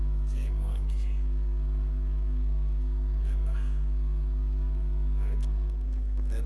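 Loud, steady electrical mains hum, a low buzz with a stack of overtones, running unchanged throughout. A faint voice murmurs briefly a few times, most clearly near the end.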